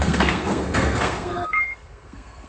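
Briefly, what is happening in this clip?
Skateboards rolling on the concrete floor of an indoor skatepark, with knocks and clacks of boards.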